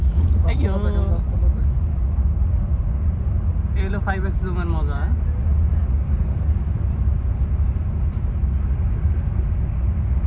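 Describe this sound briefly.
Steady low rumble of a coach bus cruising at highway speed, heard from inside the cabin.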